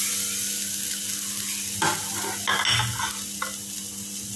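Grated coconut, shallots, garlic and fennel seeds tipped into a dry aluminium kadai to roast: a soft rustle as it slides into the pan at the start, then a steady hiss and low hum with a few light taps against the pan around the middle.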